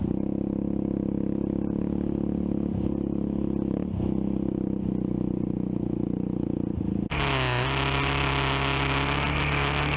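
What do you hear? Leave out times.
Quad (ATV) engine running at a steady, even pace while riding over sand.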